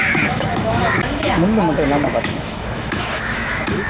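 A heavy knife chopping through a mahi-mahi onto a wooden log block: about eight sharp, irregularly spaced knocks. Voices and calls run underneath.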